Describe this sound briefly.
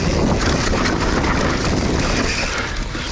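Mountain bike descending a rocky dirt trail: wind buffeting the bike-mounted microphone, with tyres rolling and the bike clattering over rocks and roots.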